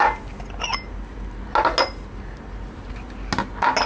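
Small glass bowls being set down one after another on a tabletop, each landing with a short glassy clink and knock.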